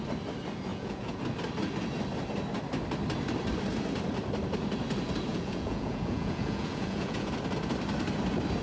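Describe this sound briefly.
Freight train cars rolling past with a steady rumble and a constant clickety-clack of wheels on the rails.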